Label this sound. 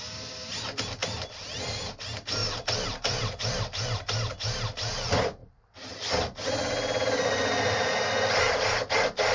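hole saw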